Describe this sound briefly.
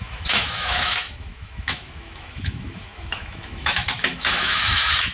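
Cordless impact wrench spinning lug nuts off a car's rear wheel in two short runs.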